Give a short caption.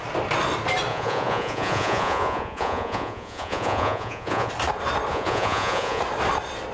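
Commercial hood-type dishwasher running a wash cycle: a loud spray of water on a rack of plates, with rattling and clanking.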